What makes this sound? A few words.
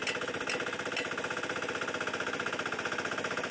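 hand tractor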